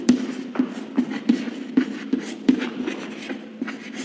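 Chalk writing on a blackboard: a run of short, irregular taps and scratches as the letters are written by hand.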